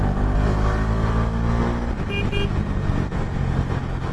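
Bajaj Dominar 250's single-cylinder engine running at a steady cruising speed, with wind rushing past. About two and a half seconds in, a vehicle horn gives two short beeps.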